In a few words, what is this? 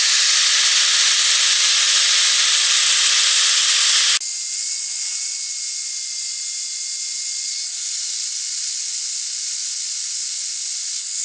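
welder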